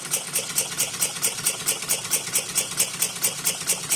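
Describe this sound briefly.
Small double-acting oscillating-cylinder model steam engine running on compressed air.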